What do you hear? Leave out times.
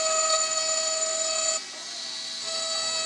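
Handheld electric engraving pen running with a steady high-pitched whine as its bit grinds into a glass bottle.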